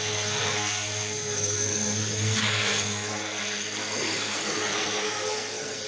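Small radio-controlled helicopter in flight: a steady motor and rotor whine with a hiss behind it, and a brief loud rush of noise about two and a half seconds in.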